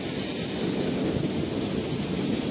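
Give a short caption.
Steady loud factory-floor din, a continuous rumble with a hiss over it and no distinct events.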